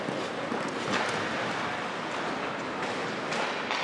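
Ice rink noise during hockey play: a steady hiss with a few sharp clacks and knocks, such as sticks, puck and skates on the ice and boards.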